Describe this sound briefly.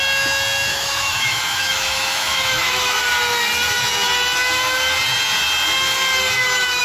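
Handheld electric trim router running continuously while it rounds over the edges of a wooden chair frame into a half-round profile. Its high whine sags in pitch again and again as the bit bites into the wood, and climbs back as it frees.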